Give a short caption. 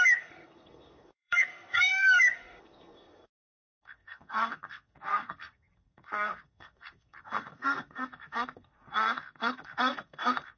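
An Indian peafowl (peacock) calling.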